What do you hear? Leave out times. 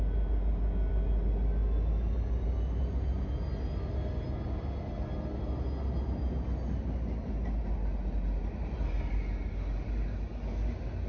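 Long train of loaded ballast hopper cars passing at speed on the adjacent track: a steady, heavy rumble of wheels on rail, with faint high wheel-squeal tones that slowly rise and fall.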